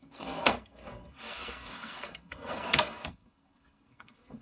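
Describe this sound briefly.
Wooden frame being dragged and turned on a wooden workbench: a series of scraping, rubbing bursts with sharp knocks, mostly in the first three quarters, over a faint steady low hum.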